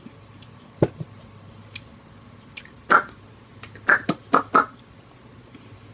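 A person's mouth and throat sounds after a swallow of a strong drink: a soft thump about a second in, then a short loud burst a little after three seconds and four quick ones close together near the end, like sharp breaths and lip smacks at the burn of the alcohol.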